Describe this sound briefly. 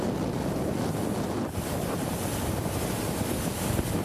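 Wind buffeting the microphone, with water rushing and splashing past the hull of a motorboat.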